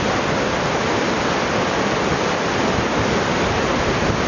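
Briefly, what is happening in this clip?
Rushing whitewater of the Carbon River, a glacier-fed meltwater river, makes a loud, steady roar with no letup.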